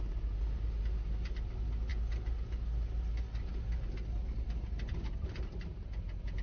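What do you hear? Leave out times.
Vehicle engine running while driving on a rough dirt road, heard from inside the cab: a loud, steady deep rumble with frequent sharp knocks and clatters from the cab over the bumps.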